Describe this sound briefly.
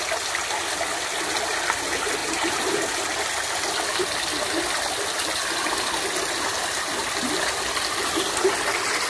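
Fast-flowing river water rushing steadily over choppy rapids.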